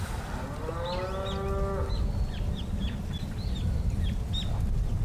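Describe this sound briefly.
Wind rumbling on the microphone while small birds chirp many times in short high notes.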